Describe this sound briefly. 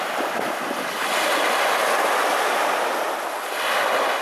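Small sea waves breaking on a pebble beach and washing back.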